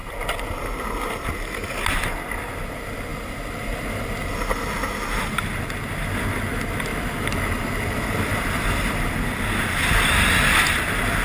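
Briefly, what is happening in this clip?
Wind rushing over a helmet-mounted action camera, with longboard wheels rolling on asphalt, during a fast downhill run.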